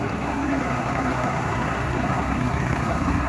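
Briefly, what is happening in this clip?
New Holland TN75DA tractor's diesel engine running at a steady idle while the front loader's raised bucket is lowered to the ground.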